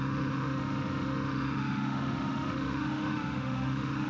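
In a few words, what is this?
bulldozer engine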